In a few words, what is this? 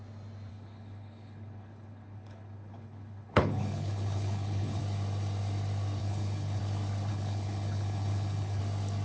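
spin dryer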